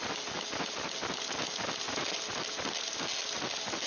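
Laser engraver marking a steel hammer head: a steady, rapid crackle of many small ticks as the pulsed beam burns into the metal.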